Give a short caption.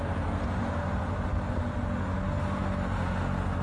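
Zamboni ice resurfacer's engine running steadily as the machine drives across the ice flooding the rink, a constant even hum.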